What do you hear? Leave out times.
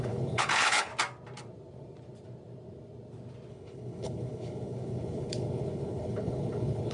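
A steel bracket strip being handled and fitted against a pickup's radiator support, with four sharp metal clanks.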